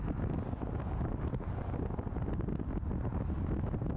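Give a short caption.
Wind buffeting the microphone of a moving car: a steady, dense low rumble of wind and road noise.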